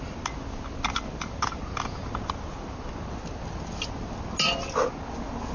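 Several small clicks and taps as a metal bottle is handled, then one sharp clink with a short ring about four seconds in as the bottle is set down on stony ground.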